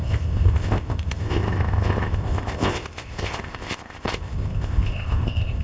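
Fresh banana leaves rustling and crackling as hands press and fold them into a hole in the soil, a dense run of irregular crisp crackles over a steady low hum.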